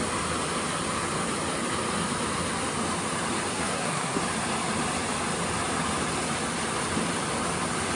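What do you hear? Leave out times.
Water rushing and churning steadily as it pours out of a concrete culvert into an irrigation channel, a constant even roar of whitewater.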